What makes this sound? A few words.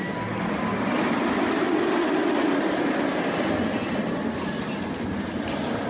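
roller coaster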